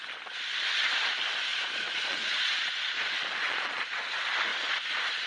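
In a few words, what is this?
waves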